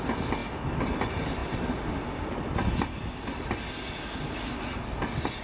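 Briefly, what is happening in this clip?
A passenger train rolling slowly past: the rebuilt EU07A electric locomotive and its InterCity coaches. Wheels click repeatedly over rail joints and points, with high-pitched squealing from the wheels.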